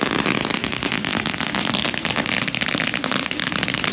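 Firecrackers going off in a rapid, unbroken run of sharp cracks, loud enough to startle.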